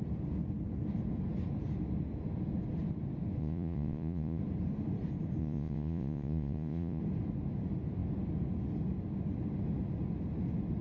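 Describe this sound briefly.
Jet airliner cabin noise during the climb after takeoff, heard from a window seat by the wing: steady, deep engine and airflow noise.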